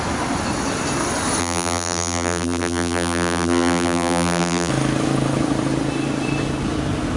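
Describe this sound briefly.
Steady road-traffic noise.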